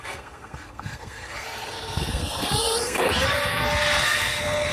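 Traxxas Maxx 4S RC truck's electric brushless motor whining as it accelerates, the pitch climbing. From about three seconds in, it holds a steady high whine as the wheels spin freely with the truck airborne off a jump.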